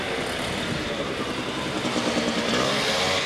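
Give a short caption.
Cars and motor scooters idling in a queue at closed railway-crossing barriers.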